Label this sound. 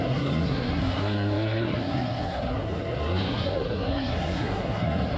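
drone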